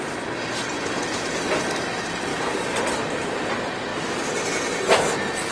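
Coal train's steel-wheeled coal cars rolling past: a steady rumble of wheels on rail, with a sharp click as wheels cross a rail joint about once a second, the loudest just after four and a half seconds in.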